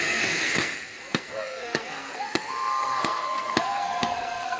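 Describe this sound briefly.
Ground spark fountains hissing steadily.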